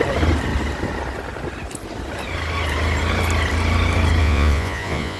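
Motorcycle engine running as the bike rides over a rough dirt track. Its low drone gets louder and steadier about two and a half seconds in, with a few light clicks.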